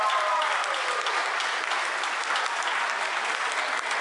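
Crowd applauding, a dense patter of many hands clapping, with a few voices calling out during the first second.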